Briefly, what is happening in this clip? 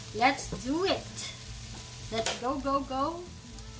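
Wooden spatula stirring and scraping egg and chopped vegetables around a metal frying pan in repeated strokes, with the food sizzling as it fries.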